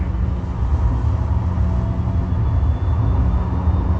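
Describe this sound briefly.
Running noise inside a Siemens S700 light rail car under way between stops.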